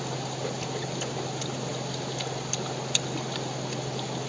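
Someone chewing raw fern fruit ('mangga paku') with the mouth closed: a few small crunching clicks, one sharper about three seconds in, over the steady rush of a shallow river.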